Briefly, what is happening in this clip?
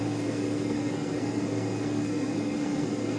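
Steady cabin hum of an MD-80 airliner taxiing at idle, with a strong constant tone over even rushing noise.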